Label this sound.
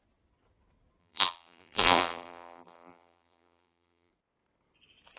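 shotgun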